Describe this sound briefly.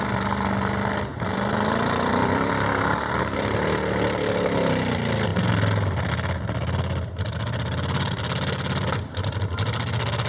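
Mud truck's engine revving hard and unevenly as its tyres churn through a deep mud hole, the pitch rising and falling again and again.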